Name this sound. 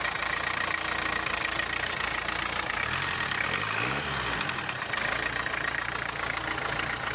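diesel engine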